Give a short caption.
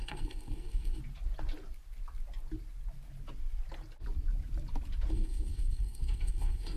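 Low, steady rumble of wind and water around a small aluminium boat rocking at anchor. Scattered light clicks and taps run through it as a filleting knife works a school mackerel on a plastic bait board.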